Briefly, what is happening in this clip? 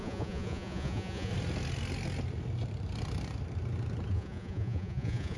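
Engine of an off-road side-by-side running steadily while driving along a dirt track, with tyre and rattle noise, heard from the seat.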